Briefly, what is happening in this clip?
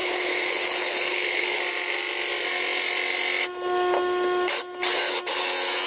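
Cordless drill running a hole saw in reverse against a fiberglass tank wall.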